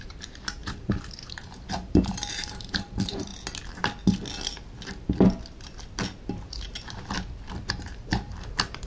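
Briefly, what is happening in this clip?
Sticky, squelching crackle of glitter slime studded with plastic beads and charms being pressed and kneaded by hand in a glass dish.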